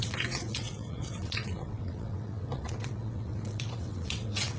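A plastic bag of glitter being handled and a pair of scissors picked up, giving scattered short crinkles and clicks, the loudest right at the start. A steady low hum runs underneath.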